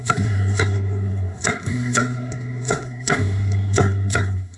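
Chef's knife slicing a scallion on a wooden cutting board: about nine sharp, unevenly spaced knocks of the blade meeting the board.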